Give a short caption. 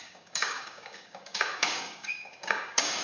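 Hydraulic floor jack being pumped by hand.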